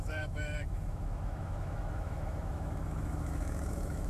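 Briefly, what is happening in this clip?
Steady low drone of a C3 Corvette at highway speed, heard from inside the cabin: V8 engine, tyre and wind noise.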